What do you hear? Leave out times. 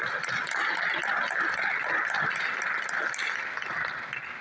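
Audience applauding.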